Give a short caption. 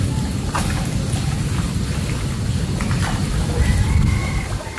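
Small birds calling in short, scattered chirps over a steady low outdoor rumble.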